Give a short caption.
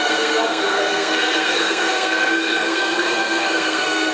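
Host Liberator dry-extraction machine with red scrub brushes running steadily while it is pushed across a tile floor through piles of Host cleaning compound.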